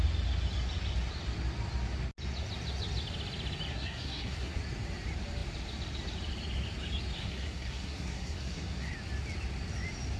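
Outdoor meadow ambience: a steady low rumble with faint birdsong, rapid high trills and a few short chirps. The sound drops out for a split second about two seconds in.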